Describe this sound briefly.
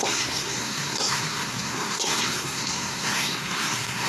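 Ground meat, hotdog slices and ham sizzling in a nonstick frying pan with a steady hiss.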